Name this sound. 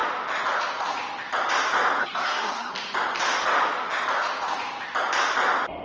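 table tennis ball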